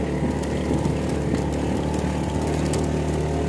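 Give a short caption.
A vehicle's engine running steadily while driving, with wind and road noise.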